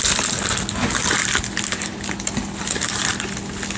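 Crinkling and crackling of a metallic pink plastic bubble mailer being handled, busier in the first second or so and then fainter.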